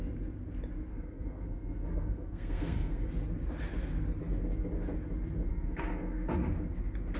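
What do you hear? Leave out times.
A 1979 passenger lift travelling in its shaft: a steady low running rumble.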